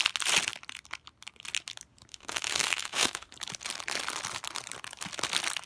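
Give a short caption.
Clear plastic bag crinkling as a bagged foam squishy toy is squeezed and turned over in the hands, in irregular crackly bursts with a few short pauses.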